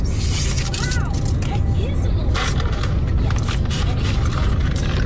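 Steady low rumble of a car heard from inside its cabin, with soft sips of an iced latte drawn through a plastic straw.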